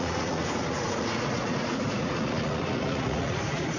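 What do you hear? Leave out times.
Airliner engine noise: a loud, steady rush, with wind buffeting the microphone.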